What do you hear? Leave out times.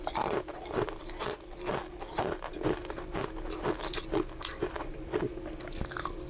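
Close-up crunching of hard frozen coloured ice pieces being bitten and chewed, a rapid run of sharp cracks and crunches that keeps going.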